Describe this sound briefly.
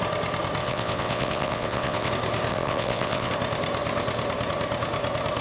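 Vintage John Deere two-cylinder tractor engine running under load with a rapid, even popping exhaust while pulling a concrete-block sled. A steady high whine runs alongside.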